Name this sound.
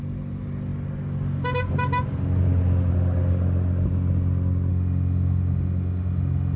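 car horn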